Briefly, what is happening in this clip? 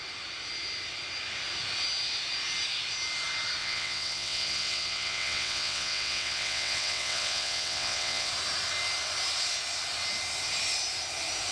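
Boeing 757 jet engines running as the airliner taxis past close by.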